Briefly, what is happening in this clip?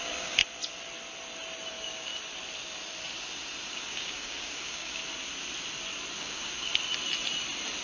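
Steady insect chorus, a high buzzing in two bands.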